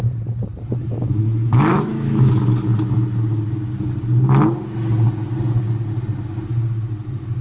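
2003–04 Ford Mustang Mach 1's 4.6-litre DOHC V8 idling through its exhaust, blipped twice, about one and a half seconds in and again about four seconds in, each rev climbing quickly and dropping straight back to idle.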